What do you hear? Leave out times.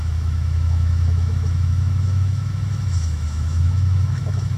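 Backyard hens clucking softly while scratching through pine-needle litter, over a steady low hum that shifts in pitch now and then.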